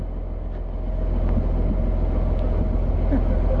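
A wooden fishing boat's engine running steadily with a low, even drone.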